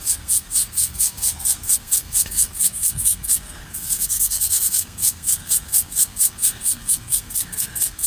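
Fine steel wool rubbed in quick back-and-forth-free strokes along a small balsa float body, about five strokes a second, running together into continuous scrubbing for about a second near the middle. It is a light rub-down of the dried first coat of sealer, smoothing the surface and the edges of the flutes.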